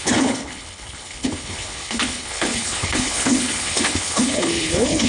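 Metal ladle clacking and scraping against a stainless steel pan while stirring onions and carrots sautéing in oil, over a steady sizzle of frying. The knocks come at an irregular pace, with one loud clack about half a second in, and the sizzle grows louder from about one and a half seconds in.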